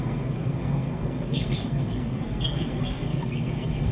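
Short, high bird chirps scattered through, with a couple of sharp clicks from a chicken's beak pecking greens in a steel bowl, over a steady low hum.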